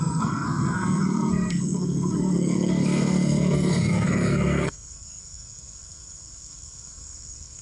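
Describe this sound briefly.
Steady high-pitched drone of insects.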